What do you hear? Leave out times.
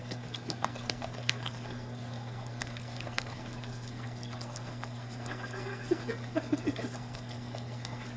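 Boxer dogs licking cream cheese off their noses and smacking their lips: a loose string of short wet clicks and smacks over a steady low hum.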